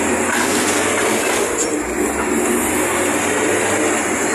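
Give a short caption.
Diesel engine of an articulated log skidder running steadily as the machine drives, with a few sharp knocks and clanks from the frame.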